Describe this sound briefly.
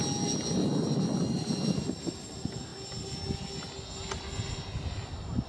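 Radio-controlled model B-24 Liberator taking off and climbing away.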